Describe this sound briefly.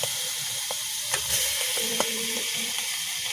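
Butter sizzling as it melts in a camping pot over a portable gas stove.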